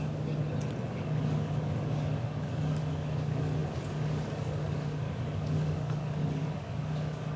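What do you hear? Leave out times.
Two A-10 Thunderbolt II jets' twin turbofan engines drone overhead as the pair flies away: a steady, slightly wavering low hum that slowly fades.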